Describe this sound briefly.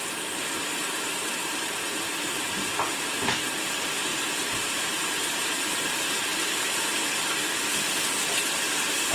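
Turkey legs sizzling steadily in hot oil in a stainless steel pot, searing with onions and garlic.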